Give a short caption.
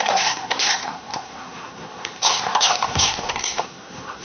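Hand socket ratchet clicking in three short runs, with metal clinking, as the starter motor's bolts on an outboard powerhead are run in.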